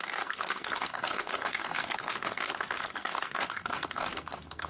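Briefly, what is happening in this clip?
Audience applauding.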